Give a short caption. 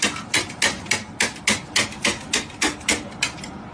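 Two white-bellied caiques calling in harsh squawks.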